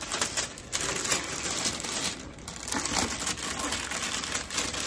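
Thin wrapping paper rustling and crinkling as hands pull it back from around a pair of shoes in a shoe box, with a brief lull about halfway through.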